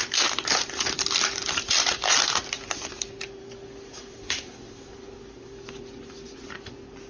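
Trading card pack wrapper torn open and crinkled: a rapid run of crackling tears for about three seconds. Then it goes quiet apart from a few soft clicks of the cards being handled, over a faint steady hum.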